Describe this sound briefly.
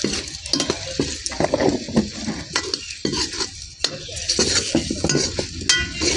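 A long steel spoon stirring and scraping onions frying in oil in a steel kadhai, with irregular metal clinks against the pan over a steady sizzle.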